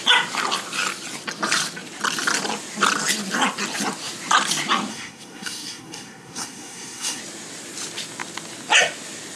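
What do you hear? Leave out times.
Pembroke Welsh corgis playfighting, growling, with single sharp barks now and then.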